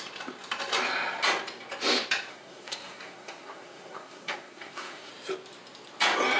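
Scattered light clicks and taps from hands and small tools working at a boiler's circulating pump and its wiring, with a short rustling scrape near the end.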